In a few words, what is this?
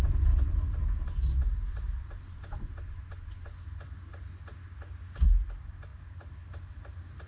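car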